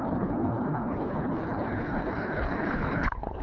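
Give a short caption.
Water gurgling and splashing close to the microphone over a steady rush of water, uneven, with many knocks and short dips.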